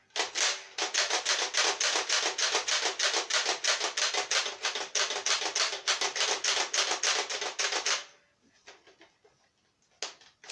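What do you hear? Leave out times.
Motorized toy foam-dart blaster firing on full auto.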